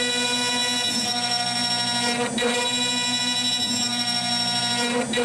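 1.5 kW spindle of a home-made CNC router milling aluminium with a small end mill: a loud, steady, high-pitched whine made of many tones at once, dipping briefly about two and a half seconds in and again near the end.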